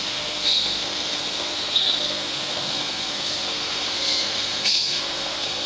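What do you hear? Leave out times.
Steady rushing water from an aquarium's pump and filter, with a faint hum. About five short, high-pitched chirps break in over it at intervals.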